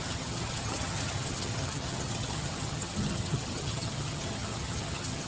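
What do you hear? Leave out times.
Heavy rain pouring steadily onto the sea and the boat, with a low steady rumble underneath.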